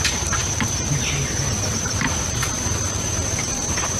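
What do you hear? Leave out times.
Light clicks and knocks of metal trays and bowls being handled and set down on a bamboo floor, over a steady high-pitched whine.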